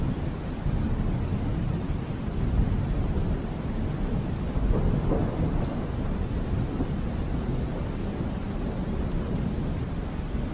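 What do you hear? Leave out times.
Rain falling steadily with thunder.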